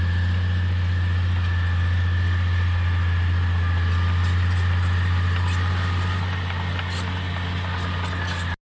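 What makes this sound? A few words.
bulldozer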